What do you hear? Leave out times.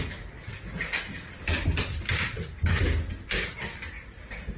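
Toy poodle's paws pattering and claws clicking irregularly on a hardwood floor as it moves around close to a cat.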